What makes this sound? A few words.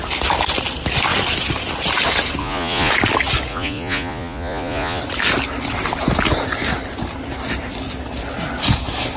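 water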